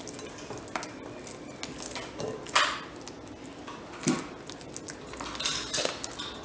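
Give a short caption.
Wet hands working sticky sourdough dough in a glass mixing bowl, tucking and shaping it during a stretch and fold: soft wet handling noises and rubbing against the glass.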